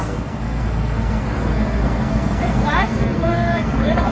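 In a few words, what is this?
truck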